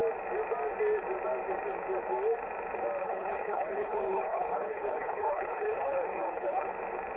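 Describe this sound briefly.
A distant station's voice is received over shortwave radio and comes through the transceiver's speaker weak and unintelligible, buried in steady band hiss. It is squeezed into a narrow, telephone-like band typical of a single-sideband signal. The signal is barely moving the S-meter, a 'five by one' copy in 'not good condition'.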